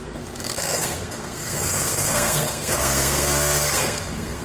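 Kansai Special three-needle coverstitch (collarín) industrial sewing machine stitching a test seam through fabric with lycra. It picks up speed from about a second in, runs at full speed with a steady hum for about a second, and stops shortly before the end.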